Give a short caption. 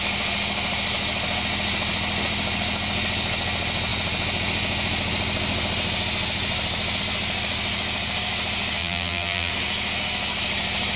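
Band sawmill running steadily with its blade cutting lengthwise through a kenanga wood beam: a constant machine hum under the hiss of the blade in the wood.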